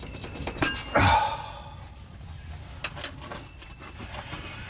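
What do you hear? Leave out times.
Metal pry tool clicking and scraping against a Toyota Tundra's rear transmission seal as it is hooked and pulled.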